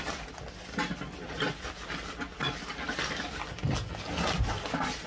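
Fabric bag rustling as a Kelly Kettle's metal fire base is packed into it, with a few sharp knocks of metal parts spread through.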